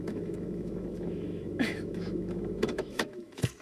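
A car's low, steady running hum stops about three seconds in. It is followed by a quick cluster of sharp clicks and knocks as the phone camera is handled and moved.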